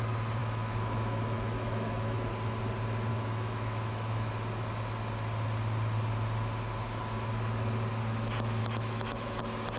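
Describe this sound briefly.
Cessna 182's six-cylinder piston engine and propeller droning steadily on final approach, heard in the cabin.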